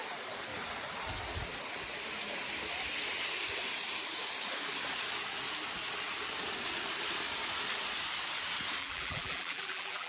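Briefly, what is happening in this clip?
Waterfall.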